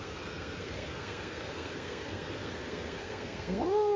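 Rushing stream tumbling over rocks in a steady rush of white water. Near the end a voice gives one drawn-out exclamation that rises and then falls in pitch.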